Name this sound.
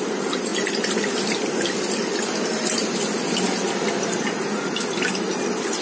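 liquid pouring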